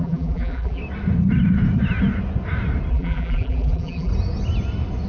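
A crow cawing, about six harsh caws in quick succession, over a steady low rumble.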